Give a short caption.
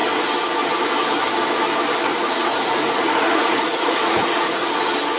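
Electric motor of a pillar drill press running steadily with a constant hum and whine, not cutting.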